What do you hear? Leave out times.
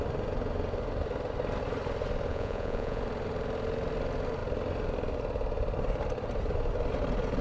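Motorcycle engine running steadily as the bike rides slowly along, its note staying even.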